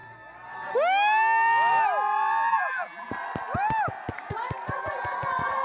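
Audience cheering, with many voices whooping and shrieking from about half a second in, rising and falling in pitch, then a run of quick sharp knocks in the second half.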